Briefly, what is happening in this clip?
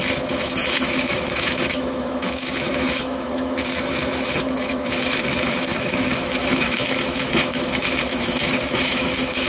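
Stick-welding arc from a Sefaspe 120 A 110 V inverter welder burning a 6013 rod.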